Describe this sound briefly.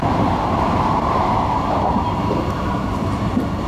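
Steady running noise of a Singapore MRT electric train heard from inside the carriage: a continuous rumble of wheels on the rails and running gear at speed.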